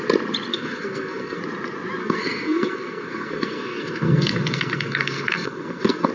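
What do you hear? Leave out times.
Tennis balls struck by rackets and bouncing on a hard court during a point.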